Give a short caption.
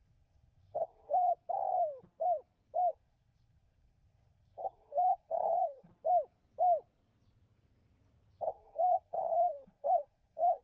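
Spotted dove (tekukur) cooing.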